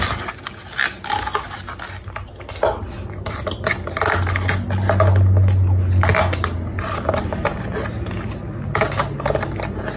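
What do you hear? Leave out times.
A white plastic fork clicking and scraping in a black plastic takeout tray as food is forked up and eaten, with chewing between the many short sharp clicks.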